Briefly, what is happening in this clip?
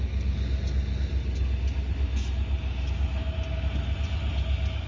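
EMD SD40-2 diesel locomotives blowing the horn for a road crossing: a few short blasts.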